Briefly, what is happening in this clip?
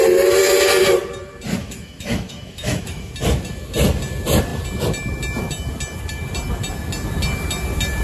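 Level-crossing bell ringing steadily while the steam locomotive Duke of Edinburgh approaches.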